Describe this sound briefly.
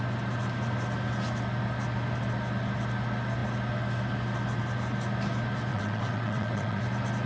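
Graphite pencil scratching on sketchbook paper in many short, quick strokes, over a steady low hum.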